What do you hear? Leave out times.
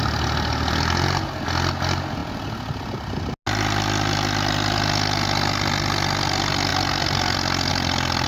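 Massey Ferguson 240 tractor's three-cylinder diesel engine working under heavy load as it tries to haul a loaded sugarcane trolley out of soft ground where it is stuck.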